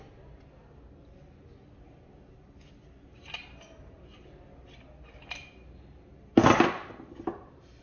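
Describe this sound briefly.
Metal air-rifle parts clicking and knocking as they are handled and set down on a wooden workbench: a series of separate sharp clicks.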